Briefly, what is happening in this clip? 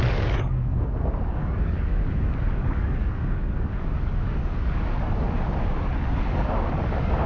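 Wind buffeting the microphone of a handheld action camera in paragliding flight: a loud, steady rumble of rushing air.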